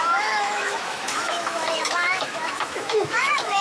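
Young children's voices: a toddler singing, with other children talking and calling out around him.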